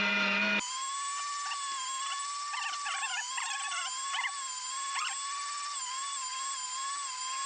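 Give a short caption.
575-watt electric meat grinder running while beef is pushed through it and ground. It starts as a loud, steady motor hum.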